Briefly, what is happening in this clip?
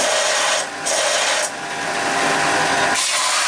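Benchtop belt sander running, with a small steel part ground against the belt.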